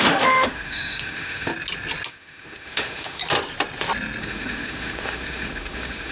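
Brother NV2600 embroidery machine making its last rapid stitches, then a short high beep about a second in. A few sharp clicks and taps follow, then a faint steady hum.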